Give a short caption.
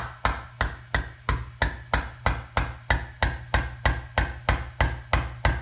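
Small hammer tapping a pin into place through a carburetor's throttle stop.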